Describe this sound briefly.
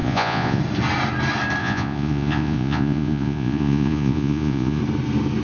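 Race car engine idling steadily as the car is driven slowly up wooden ramp boards onto a trailer.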